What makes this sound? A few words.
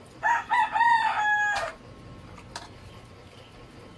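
rooster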